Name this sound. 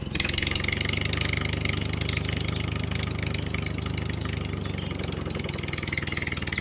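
tractor engine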